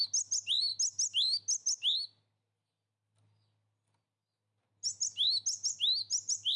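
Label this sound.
tit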